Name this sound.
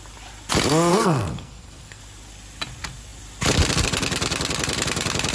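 impact wrench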